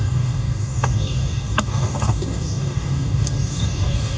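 Outdoor woodland ambience: faint, short bird chirps over a steady high hiss and low rumble, with one sharp click a little under two seconds in.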